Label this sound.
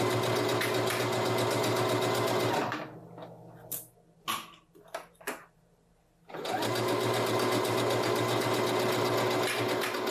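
sewing machine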